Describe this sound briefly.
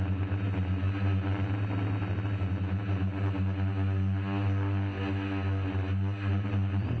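DJI F450 Flame Wheel quadcopter's four 2212 brushless motors and propellers running, heard from the GoPro mounted on the quadcopter itself.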